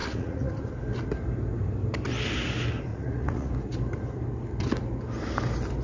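Bagged comic books being flipped through in a box: soft plastic rustles and slides with light taps, two longer rustles about two and a half and five and a half seconds in, over a steady low room hum.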